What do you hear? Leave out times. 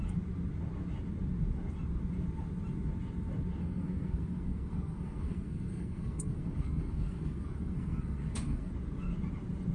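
Steady low rumble of an electric passenger train running at speed, heard from inside the carriage.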